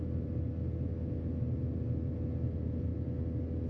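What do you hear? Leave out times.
Cabin noise inside a Boeing 737-800 climbing out after takeoff: the CFM56-7B turbofan engines' steady drone, a deep rumble with several steady whining tones over it.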